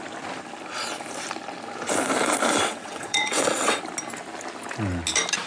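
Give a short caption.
People slurping hot noodles (kalguksu from a mushroom hot pot) in several wet, hissing slurps.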